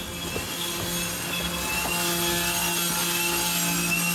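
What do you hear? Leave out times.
G scale model wood chip hopper cars rolling past on a curve: the wheels rumble and click over the track.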